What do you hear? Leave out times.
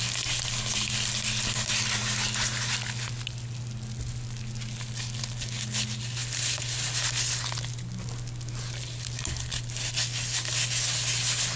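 Water-soaked gym chalk being crumbled and crushed by hand.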